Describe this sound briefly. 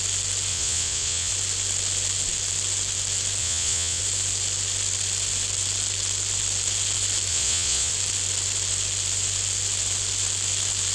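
Steady high hiss over a low, even hum inside a moving car, with no distinct events: recording noise with the car's road and engine drone beneath.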